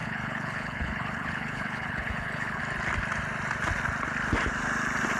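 Engine-driven water pump running at low idle, with water rushing through a mini highbanker sluice and pouring off its end into a puddle. A few sharp splashes come in the second half.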